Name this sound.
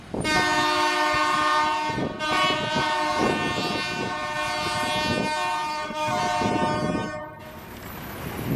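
train horn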